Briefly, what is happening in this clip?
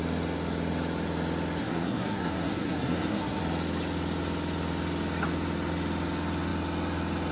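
Timber King 2000 sawmill's engine running at a steady speed, with a few brief sharp clicks.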